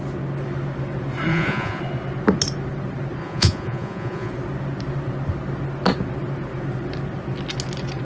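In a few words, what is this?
poker chips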